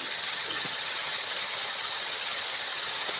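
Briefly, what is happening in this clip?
Sausages sizzling in oil on a hot flat steel saj griddle, a steady high hiss.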